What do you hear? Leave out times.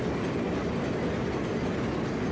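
Sulzer 6RTA62 six-cylinder two-stroke low-speed marine diesel main engine running at full speed: a loud, steady engine-room din, heard close alongside the engine.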